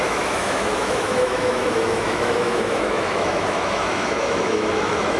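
Radio-controlled model truck running steadily: a constant mechanical noise with a faint hum that wavers slightly in pitch.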